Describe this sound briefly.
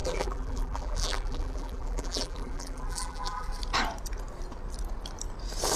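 Close-miked metal cutlery scraping and clicking against roasted beef marrow bones as the marrow is pried out, with wet squishes.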